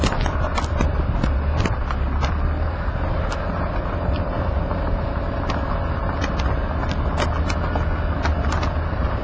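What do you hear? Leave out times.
Underbody road noise from a Nissan Kix 4WD driving on a dirt road: a constant low rumble of tyres and wind with frequent sharp clicks of grit and small stones striking the underside, over a faint steady hum.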